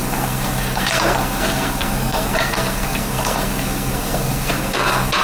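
Light, scattered clicks and taps of small metal parts being handled inside an open generator crankcase, with two louder knocks about four and a half seconds in, over a steady low hum.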